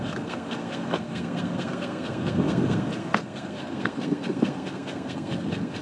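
Engine idling steadily, with a fast regular ticking about four times a second and a few sharp knocks.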